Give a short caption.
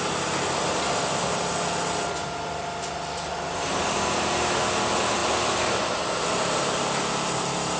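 Automatic sewing machines and workshop machinery running.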